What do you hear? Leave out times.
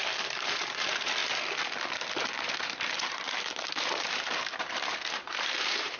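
Crinkling and crackling of a metallic anti-static shielding bag being handled.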